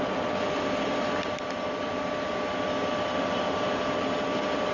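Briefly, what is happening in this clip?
A small motor running steadily, a whirring with a constant whine.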